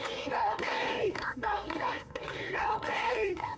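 Protest crowd chanting and shouting in rising and falling phrases, with sharp percussive hits between the phrases.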